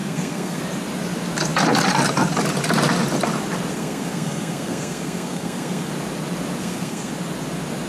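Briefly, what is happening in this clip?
Eastern gray squirrel scrambling over dry leaves and ground litter.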